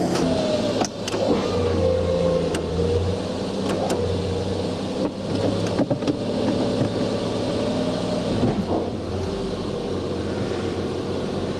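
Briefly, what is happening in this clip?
Sno-Way plow's electric-over-hydraulic pump motor running in several stretches as the blade is worked.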